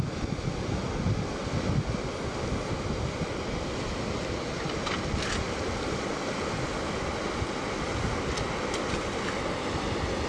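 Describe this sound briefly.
Wind buffeting the microphone in uneven gusts over the steady wash of small waves breaking on a sand beach.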